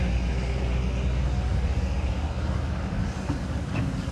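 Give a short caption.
Heavy diesel construction machinery running steadily, the engine pitch rising and falling a little at times.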